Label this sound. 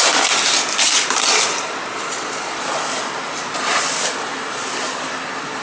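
cardboard packaging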